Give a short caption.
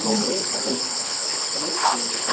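Steady high-pitched insect chorus of crickets or cicadas.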